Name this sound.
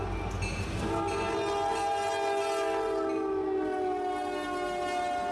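freight train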